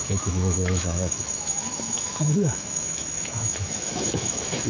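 Steady high-pitched drone of rainforest insects. A couple of brief low hums sound in the first few seconds, and a single sharp click comes about four seconds in.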